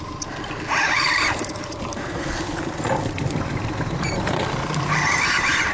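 Spinning reel cranked in short bursts while a hooked walleye pulls against the line, over a steady low hum.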